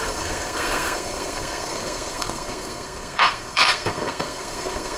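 Thick meat sauce simmering hard in a wide pan with a soft bubbling, and two sharp clinks of a utensil against the cookware about half a second apart, a little past halfway, the loudest sounds.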